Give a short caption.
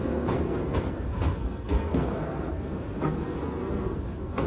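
Goods train of covered hopper wagons rolling slowly past: a steady low rumble of steel wheels on the rails.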